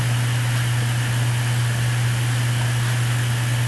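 A steady low hum with an even hiss over it, unchanging throughout: the background noise of the recording, with no speech.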